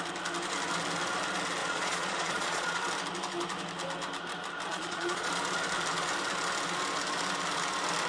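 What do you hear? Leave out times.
Innova longarm quilting machine stitching steadily on its own under the autopilot, the head running over the quilt.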